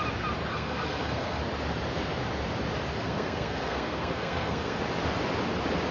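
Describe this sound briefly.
Steady wash of sea surf with birds calling over it.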